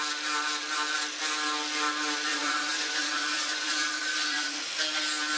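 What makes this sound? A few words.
angle grinder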